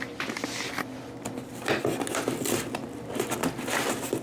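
Scissors snipping and scraping along the edge of a cardboard box, with clicks and rustles from handling the box; the sharpest click comes about two seconds in.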